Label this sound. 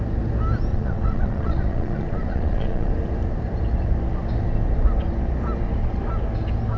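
bird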